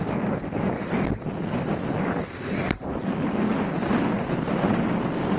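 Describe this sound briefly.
Wind rushing over the microphone of a body-mounted camera on a fast downhill mountain bike run, with the tyres rumbling over a dry, loose dirt trail. The bike rattles and knocks sharply over bumps and roots throughout.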